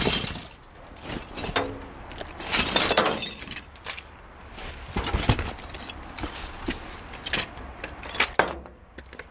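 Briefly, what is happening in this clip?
Plastic rubbish bags rustling and crinkling as they are handled and moved inside a metal waste bin, with scattered clatters and knocks of items being shifted.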